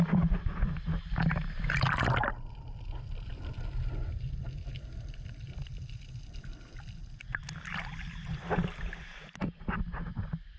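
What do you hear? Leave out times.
Sea water splashing and gurgling around a microphone at the surface.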